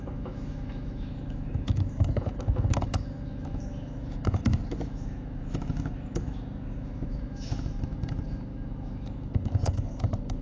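Computer keyboard typing in a few short bursts of key clicks, with one sharper click about four and a half seconds in. A faint steady hum runs underneath.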